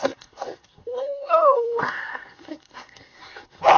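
A dog gives one whine of about a second that rises and then falls in pitch, ending in a short breathy huff.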